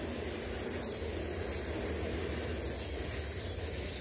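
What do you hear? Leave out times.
Freight train of covered hopper cars rolling past close by: steady rumble and clatter of steel wheels on rail, with high-pitched wheel squeals.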